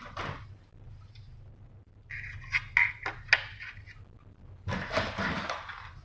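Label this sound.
pasta sheets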